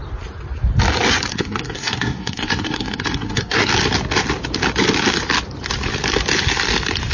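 A plastic bag of wild bird seed crinkling and rustling as it is pulled open and handled. The crackling starts about half a second in.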